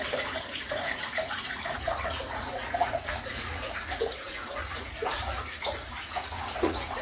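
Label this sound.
running water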